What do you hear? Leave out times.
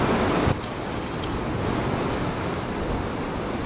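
Steady rush of wind and surf over a choppy sea.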